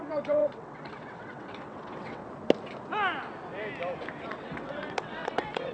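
Geese honking in a run of short calls, with one sharp pop of a pitched baseball into the catcher's mitt about two and a half seconds in.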